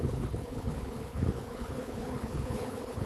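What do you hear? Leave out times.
Honeybee swarm buzzing, a steady hum of many bees, with wind rumbling on the microphone.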